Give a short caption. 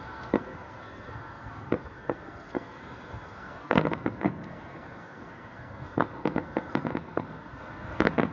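Fireworks display.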